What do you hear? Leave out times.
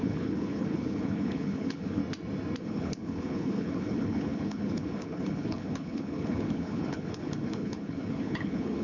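Hand hammer striking hot steel on a steel anvil in runs of quick blows, the anvil ringing after the strikes, over the steady roar of a gas forge burner. The blows are forge-welding the seam of a Damascus habaki shut.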